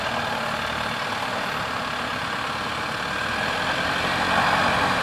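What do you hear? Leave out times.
Four-wheel-drive vehicle driving off-road.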